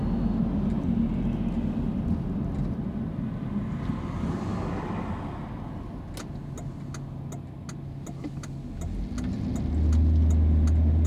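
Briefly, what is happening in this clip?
Car driving, heard from inside the cabin.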